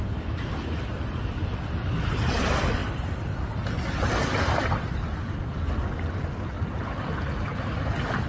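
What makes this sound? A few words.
waves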